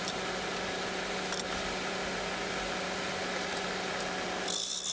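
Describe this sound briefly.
Wood lathe running with a steady hum while a hand-held turning tool cuts a spinning wooden spindle, a continuous scraping, shaving noise.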